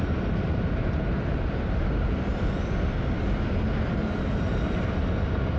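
Steady low rumble of wind buffeting the microphone, with a faint outdoor city background under it.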